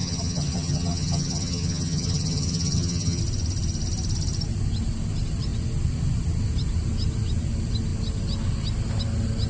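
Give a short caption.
Outdoor rural ambience.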